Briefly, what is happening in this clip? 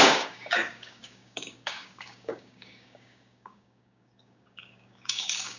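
Crinkling and rustling of a plastic chip bag as chips are pulled out.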